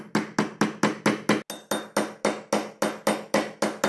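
Rapid, even hammer taps on a steel pin punch, driving a pin in the steel slide of a Colt Model 1903 Pocket Hammer pistol held in a bench block: about four or five strikes a second, each with a short metallic ring, and one brief break about one and a half seconds in.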